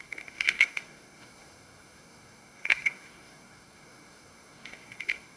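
Small plastic fuse beads clicking and rattling as they are picked up and pressed onto a plastic pegboard: three short clusters of light clicks, about half a second in, about two and a half seconds in, and again near the end.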